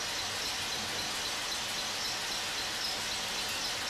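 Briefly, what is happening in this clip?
Burgsmüller L5.4 thread whirling head cutting the thread of a screw element: a loud, steady, high-pitched squeal with a fast flutter over dense machining noise.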